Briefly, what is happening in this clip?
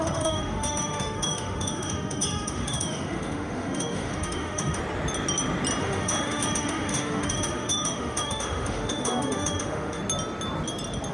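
Many clear glass Japanese wind chimes (fūrin) tinkling, a constant overlapping stream of short, high rings.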